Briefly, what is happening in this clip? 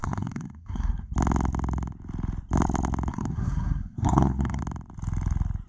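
A domestic cat purring steadily.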